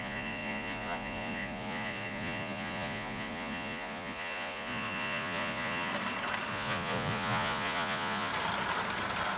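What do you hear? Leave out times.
Prewar Lionel O gauge toy trains running on three-rail tinplate track.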